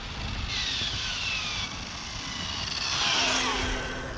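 Arrma Senton RC truck's TP 2900kv brushless motor, run on 3S through a Castle XLX controller, whining in a high-speed pass: a high whine falling in pitch about a second in, then a louder whine about three seconds in that drops steeply as the truck slows.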